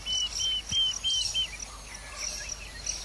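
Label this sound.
heron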